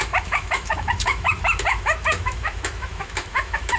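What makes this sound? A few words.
puppy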